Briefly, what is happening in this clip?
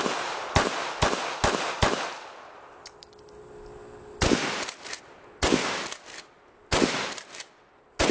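Pistol shots fired repeatedly at a laptop.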